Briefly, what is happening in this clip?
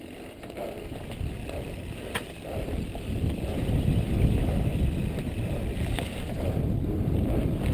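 Mountain bike rolling along a dirt and gravel singletrack.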